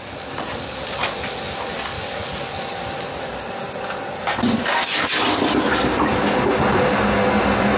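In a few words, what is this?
smoke alarm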